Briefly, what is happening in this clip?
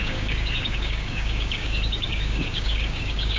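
Small birds chirping in the bush: many short, quick calls.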